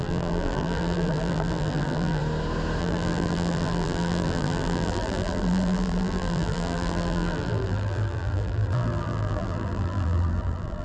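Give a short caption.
Kawasaki Teryx KRX 1000 side-by-side's parallel-twin engine running under way on the trail, its pitch rising and falling again and again as the throttle is worked.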